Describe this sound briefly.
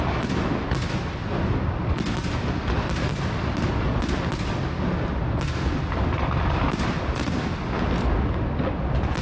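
Aerial firework shells bursting in a dense, continuous barrage: many sharp bangs in quick succession over an unbroken low din of explosions.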